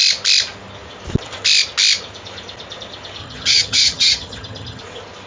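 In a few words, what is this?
prinia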